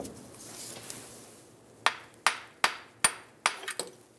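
About seven sharp hammer taps, metal on metal, over roughly two seconds, the last few quicker. They are knocking the front CV axle shaft loose so it slides out of the front differential.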